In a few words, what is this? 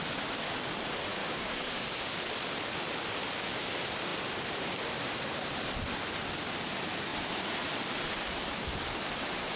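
ocean surf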